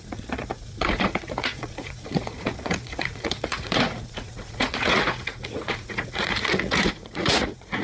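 Toy-car packaging being opened by hand: a quick irregular run of crinkling, tearing and clicking of plastic and cardboard, starting about half a second in.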